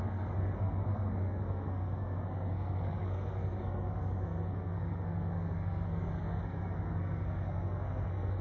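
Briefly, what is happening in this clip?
Diesel locomotive engine running with a steady low drone as it slowly hauls a train of tank wagons.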